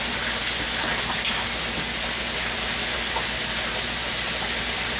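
Floured chicken thighs deep-frying in hot vegetable oil in an electric skillet: a steady high sizzle with a few sharp pops.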